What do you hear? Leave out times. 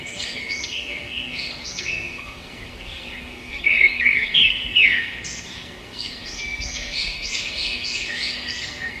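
Small birds chirping in repeated bursts of quick, high chirps, over a low steady hum.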